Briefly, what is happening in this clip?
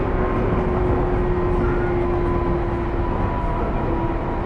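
Onboard running sound of a Tobu 10030 series electric train, heard from inside a motor car: steady wheel and track rumble under a traction motor and gear whine, with a few sharp rail-joint clicks. The whine falls slowly in pitch as the train slows.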